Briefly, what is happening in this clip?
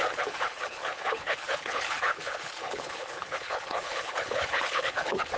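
Puppies panting and giving small whimpers as they play close up, over a steady crackle of long grass rustling.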